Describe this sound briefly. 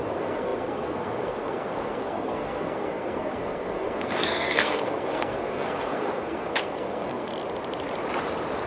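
Steady rush of a fast tidal current. A fixed-spool spinning reel clicks in short runs.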